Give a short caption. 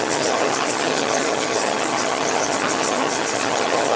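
Heater collar making machine running, its shaft and metal form spinning as the operator works the part, giving a steady mechanical rattle full of small clicks.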